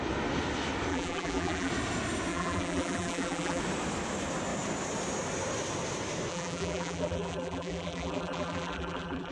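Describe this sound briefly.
Jet engines of a Qantas Boeing 737-800, its CFM56 turbofans, passing low overhead on final approach.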